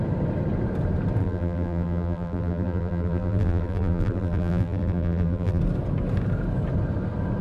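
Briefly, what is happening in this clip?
Steady diesel engine and road noise heard inside the cab of a MAN concrete mixer truck under way, with a few faint clicks.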